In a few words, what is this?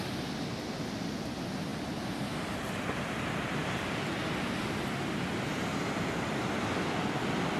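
surf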